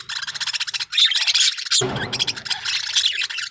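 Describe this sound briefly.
A flock of budgerigars chirping and chattering: many quick, high chirps overlapping in dense runs, broken by a few short pauses.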